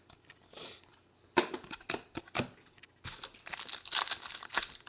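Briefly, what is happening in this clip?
Trading cards being handled and flipped through.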